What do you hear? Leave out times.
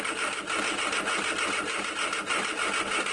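The Mini's 1400cc MiniSport engine being cranked over by its starter motor in a steady rhythmic churn without catching, because the ignition is giving no spark.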